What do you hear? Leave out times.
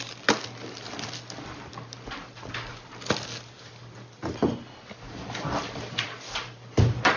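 Crinkling and rustling of handled plastic or paper, with many scattered clicks and small knocks, over a steady low hum.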